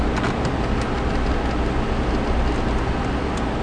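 Steady background hum of room noise, with a few faint light clicks in the first second.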